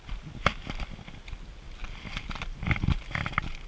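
Footsteps crunching through deep fresh snow, irregular crackling steps with a few duller thuds, the heaviest about three seconds in.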